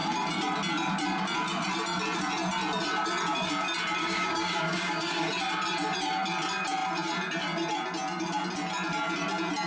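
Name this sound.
cowbells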